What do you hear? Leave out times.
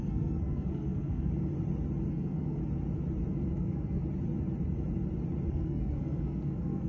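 A steady low rumble with constant humming tones from running machinery, unchanging throughout.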